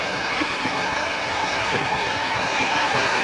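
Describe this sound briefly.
Boeing 737-400's CFM56-3 turbofan engines at takeoff thrust as the jet rolls down the runway, lifts off and climbs away.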